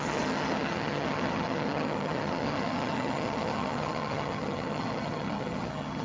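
TGV Duplex double-deck high-speed train running away down the line: a steady rushing of wheels on rail that fades as it recedes, with a faint steady whine throughout.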